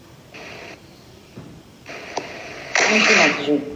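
A woman's voice coming through a video call, breaking up into bursts of hiss and then a louder, distorted, unintelligible stretch near the end: the connection is too poor for the words to be understood.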